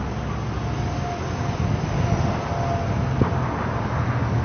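Steady low rumble of road traffic, with one brief click about three and a half seconds in.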